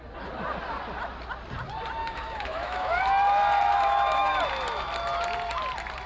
Taipei City, Taiwan - Profanity
People and students occupied the Legislature Yuan, The night before the end of the student movement, A lot of students and people gathered in front of the Plaza, Post to complain against the student movement during, Very special thing is to require the use of such profanity as the content